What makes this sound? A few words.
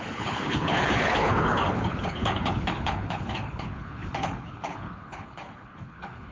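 tractor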